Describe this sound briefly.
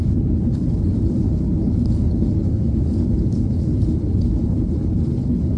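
Steady low rumble inside the cabin of a Boeing 737-800 in its climb after takeoff: the CFM56-7B jet engines and air rushing past the fuselage, heard from a window seat over the wing.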